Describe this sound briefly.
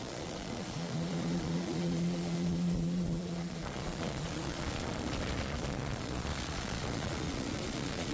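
Jet ski engine running at speed, heard from aboard, a steady drone whose pitch dips a few times, over rushing water spray and wind.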